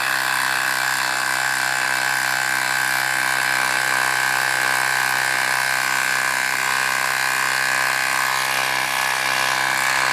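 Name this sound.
impact driver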